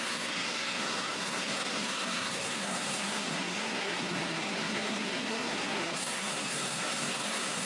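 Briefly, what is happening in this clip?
Sawmill cutting a granadillo log: a steady, loud noise of the saw running through the hardwood. Its high hiss drops away briefly a few times.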